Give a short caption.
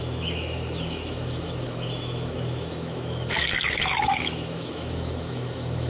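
Outdoor ambience: faint bird chirps over a steady low hum.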